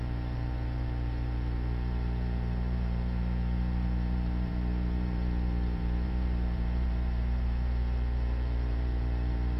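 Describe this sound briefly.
Steady electrical mains hum with a stack of overtones, unchanging throughout, with no other sound.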